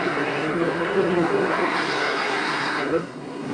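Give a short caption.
Wet/dry shop vacuum running as a blower, its hose pushing air through the car's EGR port: a steady motor whine over rushing air.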